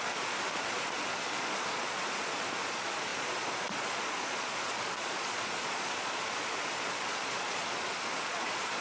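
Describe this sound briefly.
Steady rushing of creek water, with a handful of sharp clicks or knocks scattered through it.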